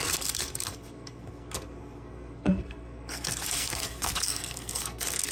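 Aluminium foil crinkling as it is handled and pulled open by hand, in two spells, with a single sharp knock on the counter about two and a half seconds in.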